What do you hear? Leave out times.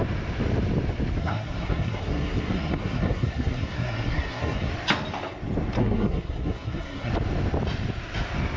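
Steel tools and a jack being worked under a truck chassis: irregular low knocks and clunks over a steady low rumble.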